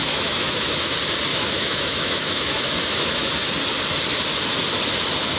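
Waterfall pouring steadily into a rock gorge, a constant rushing of falling water.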